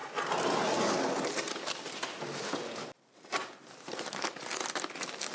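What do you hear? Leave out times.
Masking paper crinkling and green painter's tape being peeled and torn off freshly spray-painted metal window frames, in irregular bursts of rustling and ripping with short pauses between.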